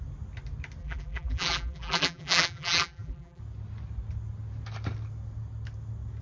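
Cordless drill-driver run in four short bursts about one and a half to three seconds in, and once more briefly near the middle, working the screws on an air-conditioner blower fan motor's mounting bracket, with light clicks of the tool and parts in between.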